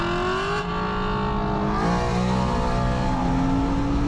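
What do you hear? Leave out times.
Infiniti Q50 3.0t's twin-turbo V6 pulled hard at full throttle, heard from inside the cabin.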